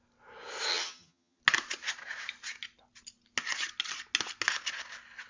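Close-miked eating of soft baby food. A slurp as a forkful goes into the mouth is followed by wet chewing and mouth clicks, mixed with a metal fork scraping a small plastic tray.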